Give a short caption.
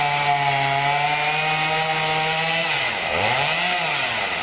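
Two-stroke chainsaw cutting into a tree trunk during a felling cut. The engine revs rise and fall again and again as the throttle is worked.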